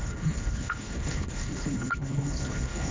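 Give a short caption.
Steady, high-pitched drone of insects in the forest.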